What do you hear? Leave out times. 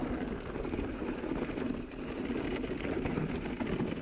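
Nukeproof Megawatt electric mountain bike riding down a dirt forest trail: steady tyre noise on dirt and loose gravel.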